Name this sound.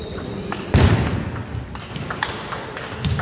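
table tennis ball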